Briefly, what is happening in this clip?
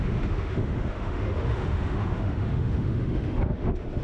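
Strong wind blowing across the microphone on a sailboat's deck: a steady rushing noise with a heavy low rumble.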